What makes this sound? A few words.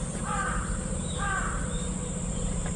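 bird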